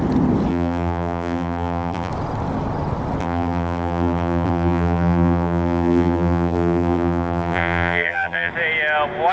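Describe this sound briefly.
Turbine-powered unlimited hydroplane running at speed across the river, a distant steady whine that rises slowly in pitch, heard under heavy wind noise on the microphone.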